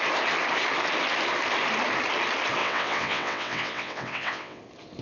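Audience applauding, many hands clapping, tapering off and dying away near the end.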